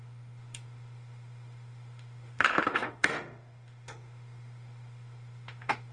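Handling clatter as a muzzleloader rifle is lifted off a plastic gun-cleaning cradle: a loud burst of clinks and knocks about two seconds in, ending in one sharp knock, then a few light clicks near the end as the ramrod is picked up. A steady low hum lies underneath.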